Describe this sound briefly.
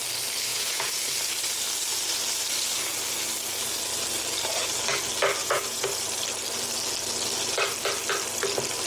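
Pork chops and chopped garlic sizzling in hot fat in a nonstick frying pan.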